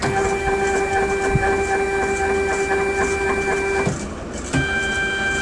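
Stepper motor of a DIY desktop CNC driving the Y-axis table along its lead screw, a steady pitched whine for about four seconds. It stops briefly and the motor starts a second move with the same whine.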